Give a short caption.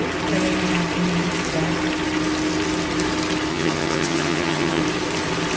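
Milkfish in tomato and black-bean sauce simmering and sizzling in a frying pan, a steady hiss with a low hum underneath and a spatula clicking against the pan now and then.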